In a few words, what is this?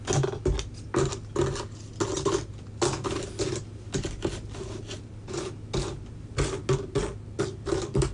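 puzzle pieces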